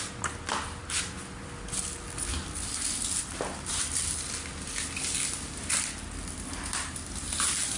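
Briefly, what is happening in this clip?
Plastic film, bubble wrap and cardboard packaging rustling and crinkling in irregular bursts as they are pulled and cut off a new electric scooter.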